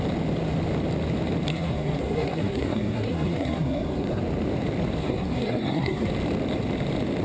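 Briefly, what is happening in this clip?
A motorcycle cruising at road speed, heard through a camera mounted on the bike: a steady, loud rush of wind and engine noise.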